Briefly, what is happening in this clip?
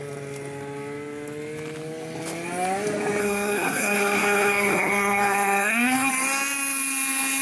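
Snowmobile engine revving hard and running at high speed. Its pitch climbs several times as it speeds up and holds a high steady note.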